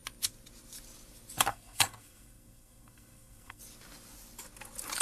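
Small plastic clicks and knocks from unplugging a USB current meter and resistor load board from a car charger and handling them on a wooden bench. A few separate clicks come in the first two seconds, and a louder clatter comes near the end.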